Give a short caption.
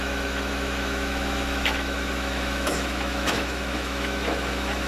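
Steady hum of an idling engine, with a few faint clicks scattered through it.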